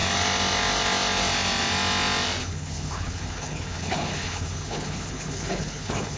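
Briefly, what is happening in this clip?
Motor-driven buffing wheel running with a steady hum.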